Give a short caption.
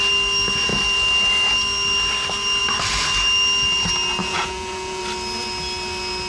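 Bee vacuum motor running with a steady whine.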